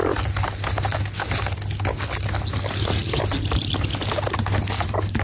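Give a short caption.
Helmeted guineafowl pecking birdseed off wooden stumps: a continuous rapid patter of beak taps and seed crunching.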